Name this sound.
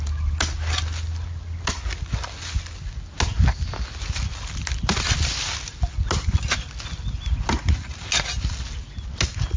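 digging tool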